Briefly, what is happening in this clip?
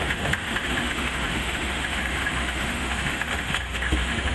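Home-made clay slurry blender running: a steel drum with mixing blades driven by a jacked-up car's wheel hub through a driveshaft, the car's engine and the churning slurry making a steady mechanical noise.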